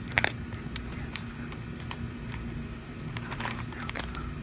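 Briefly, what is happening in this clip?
A cat chewing its food.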